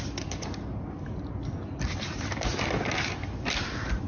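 Glossy magazine pages being handled and turned: faint handling at first, then a few short, sharp paper rustles and flaps in the second half.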